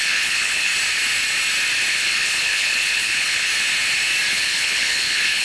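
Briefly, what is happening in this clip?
Handheld rotary tool running at high speed with a steady high whine, its small bit grinding against a metal lighter tube. The whine steps slightly in pitch a few times.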